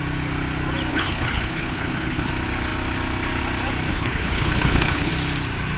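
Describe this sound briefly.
Engine running steadily.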